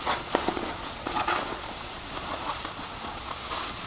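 Plastic bubble wrap rustling and crinkling as it is handled and unwrapped by hand, with scattered sharp crackles, busiest in the first second or so and softer after.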